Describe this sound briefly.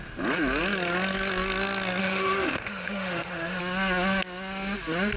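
Motocross bike engine heard from the rider's helmet, revving up and dropping off again and again as the bike is ridden hard around the track.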